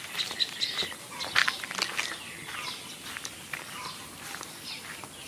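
Small birds chirping over irregular footsteps on a dirt road, with a sharper click a little under one and a half seconds in.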